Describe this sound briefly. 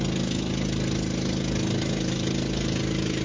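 The outrigger boat's engine runs steadily while the boat is under way.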